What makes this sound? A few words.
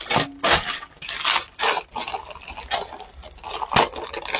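plastic bag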